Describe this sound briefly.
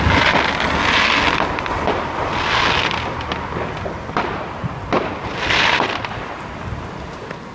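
Fireworks going off.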